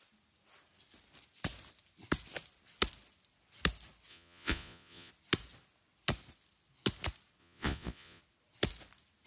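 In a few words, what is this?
knocking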